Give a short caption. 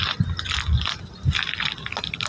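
Monofilament cast net being handled and gathered in the hands, giving irregular crackling and small clicks as the mesh and weighted edge are sorted for a throw.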